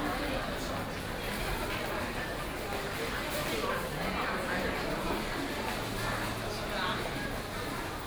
Walking in the station, Exit of the station, A beggar is singing, Binaural recording, Zoom H6+ Soundman OKM II
Jing'an, Shanghai, China, 23 November 2013